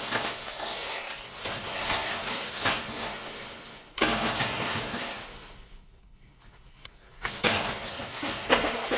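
Broken CRT television glass shattering and shards clattering, three times, each starting suddenly and tailing off over a few seconds with sharp clinks of glass pieces.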